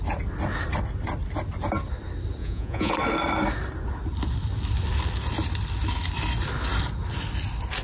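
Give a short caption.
Metal tweezers poking and scraping through small gravel top dressing in a plant pot: faint rapid clicks and gritty scrapes of pebbles knocking together, with a few sharper clicks.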